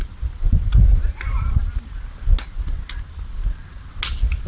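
Several sharp slaps of hands striking and parrying against forearms in a hand-to-hand reverse-grip drill. They come at irregular intervals over a low rumble, the loudest about four seconds in.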